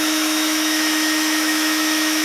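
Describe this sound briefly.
Homemade bee vacuum running steadily: a constant motor drone with a thin high whine as it sucks honey bees off the comb.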